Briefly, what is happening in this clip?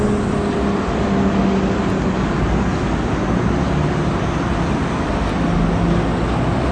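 A low engine drone whose pitch wavers and shifts, over a steady rush of wind and moving water.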